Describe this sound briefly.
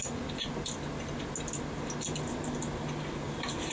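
Close-up eating sounds: irregular small clicks and smacks of chewing and a fork working in a takeout bowl of Chipotle chicken and rice, over a faint steady hum.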